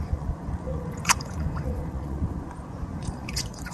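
Mute swan dabbling its bill in the shallow water and mud at the bank, feeding with soft wet squishing and nibbling sounds and a few faint clicks.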